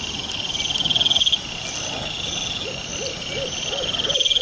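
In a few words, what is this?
insects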